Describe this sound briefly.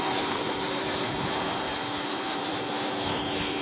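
Greenworks 1700 PSI electric pressure washer running, its motor humming steadily under the hiss of the water jet spraying onto a car's side panels.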